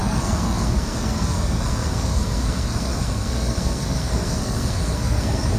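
Outdoor background: a low steady rumble, with a faint steady high chirring of insects above it.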